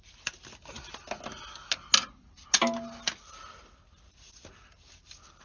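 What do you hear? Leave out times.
Oil filter wrench and a spin-on Motorcraft FL-1A oil filter being worked loose by hand: scattered metallic clicks and scrapes with a few sharper knocks.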